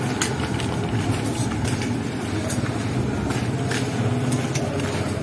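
Footsteps on a paved street at about two steps a second, over a steady low hum.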